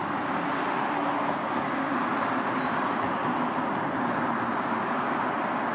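Road traffic passing close by, a steady rush of vehicle noise.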